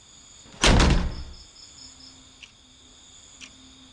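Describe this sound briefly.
A few quick knocks.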